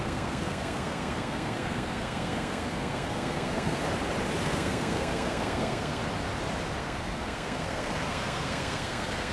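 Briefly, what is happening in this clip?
Pacific Ocean surf breaking and washing up the shore: a continuous rushing wash of waves that swells and eases slightly in loudness.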